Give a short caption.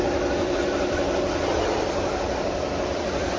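Electric motors and geared drivetrains of RC scale 4x4 crawler trucks running under load as they climb out of a shallow stream, giving a steady whine.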